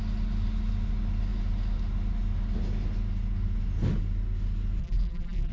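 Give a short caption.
Steady low hum and rumble inside a train carriage standing at the platform.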